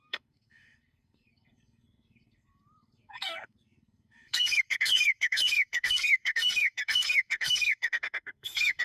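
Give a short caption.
Female grey francolin calling.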